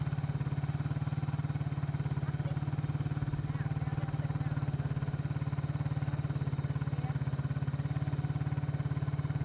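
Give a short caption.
Four-wheeler ATV engine idling steadily, a constant low hum.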